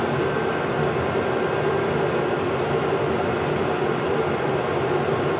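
Steady hum and whir of a Monarch 10EE metal lathe's drive left running while the spindle is stopped, with a faint steady tone in it. A few faint high clicks come about halfway through and again near the end.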